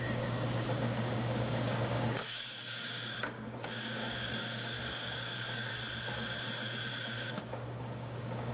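Wells Model 1200 horizontal band saw running, a steady motor hum under the blade working through steel bar, cutting dry at slow speed with a low feed rate. About two seconds in, a high-pitched whine sets in, drops out briefly, then stops again about five seconds later.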